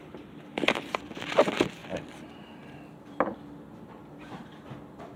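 A series of knocks and clattering handling sounds, loudest in a cluster about a half to one and a half seconds in, with a single sharp knock a little later, over a faint steady hum.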